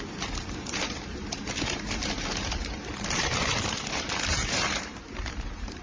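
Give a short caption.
A Legrand Galion wall light switch clicking as its wide rocker plate is pressed, about eight sharp clicks, some in quick pairs.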